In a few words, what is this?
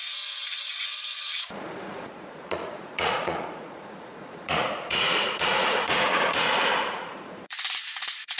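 chisel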